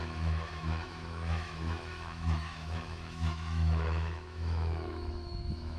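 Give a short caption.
Oxy5 electric RC helicopter in aerobatic flight.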